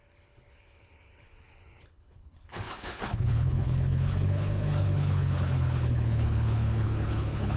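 John Deere Gator utility vehicle being started: a faint steady whine with the key on, then the starter cranks briefly about two and a half seconds in and the engine catches and settles into a loud, steady idle.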